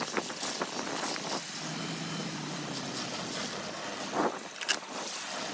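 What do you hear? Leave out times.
Car engine rising and falling in revs as the car drives slowly through deep puddles and mud, with tyres splashing and sloshing through the water and occasional knocks from the ruts.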